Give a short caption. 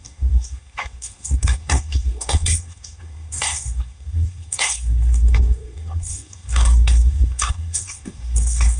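Close-miked eating sounds: slurping and chewing flat wheat noodles in spicy broth, a rapid run of short wet mouth sounds, with spoon and fork handling in a ceramic bowl.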